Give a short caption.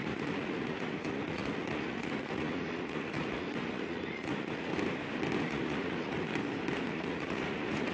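Fireworks display going off in a dense, continuous barrage: rapid crackles and pops with no let-up, from ground fountains and aerial shells.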